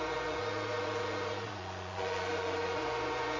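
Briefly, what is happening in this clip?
Arena hockey goal horn blaring in two long blasts.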